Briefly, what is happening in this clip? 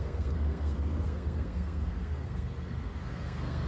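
A razor scraping beard stubble during a clean shave, heard as a faint rasping hiss over a loud, steady low rumble.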